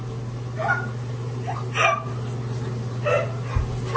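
A woman giggling in three short bursts over a steady low hum.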